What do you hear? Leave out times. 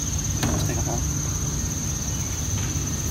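Insects chirring in a steady high-pitched drone, over a low rumble, with a few faint clicks scattered through.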